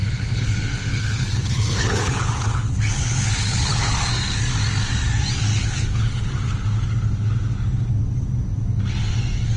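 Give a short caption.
Brushless electric motor of a 1/8-scale RC short-course truck whining, the pitch rising and falling again and again as it speeds up and slows down, over a steady low rumble.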